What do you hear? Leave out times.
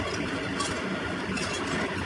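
Scallion pancake sizzling in oil in a stainless steel frying pan, with a metal spatula scraping and clicking against the pan a few times.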